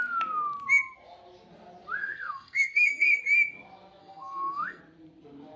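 Indian ringneck parakeet whistling and calling: a long falling whistle, a short rise-and-fall whistle, a quick run of four sharp calls about three seconds in, then a rising whistle near the end.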